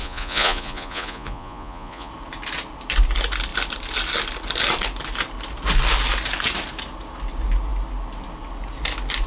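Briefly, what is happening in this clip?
Sealed trading card packs being torn open, with their plastic wrappers crinkling and rustling in irregular bursts.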